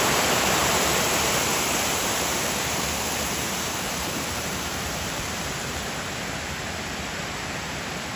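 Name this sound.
running water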